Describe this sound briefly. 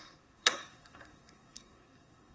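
Metal spoon clinking against a ceramic bowl of rice and mung bean stew as food is scooped and mixed.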